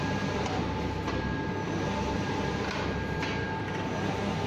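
JNF large-format UV inkjet printer running as it prints: the print carriage travels along its rail with the UV curing lamp lit, giving a steady mechanical whirr with a thin, steady high whine and a few light clicks and knocks.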